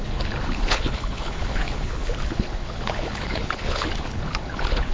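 Wind rumbling steadily on the microphone, with scattered light clicks and knocks over it.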